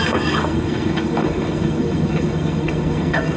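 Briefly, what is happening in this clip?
A few light clinks and knocks of a spoon against a bowl and a saucepan as roasted barley flour is spooned into the porridge pot, over a low steady hum.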